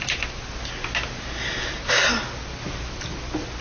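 A few separate faint clicks of computer keys, with one short, louder puff of noise about two seconds in.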